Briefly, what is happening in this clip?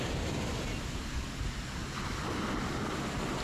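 Small Atlantic surf breaking and washing up a sandy beach.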